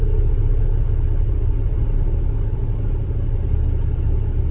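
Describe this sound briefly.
Steady low rumble of a car idling, heard from inside the cabin.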